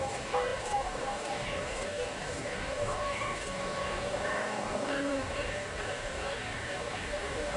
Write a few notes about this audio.
Am 12. August 2009 auf ca. 1500 Meter über NN, nahe der österreichischen Grenze, gegen 20:00 Uhr: Ein bevorstehendes Gewitter zwingt die Alpbetreiber, ihre Hirtenburschen loszuschicken, um die Rinder von einer höhergelegenen Alm auf eine tiefergelegene zu treiben. Bei genauem Hinhören hört man leise die Rufe der Hirtenburschen, die damit die Kühe antreiben. Am Vortag war bereits ein Rindvieh bei schlechten Witterungsbdingungen auf die östereichische Seite abgestürzt. Solche Unfälle passieren nicht selten, bedeuten aber immer einen gewissen wirtschaftlichen Schaden für die Betreiber einer solchen Alpe.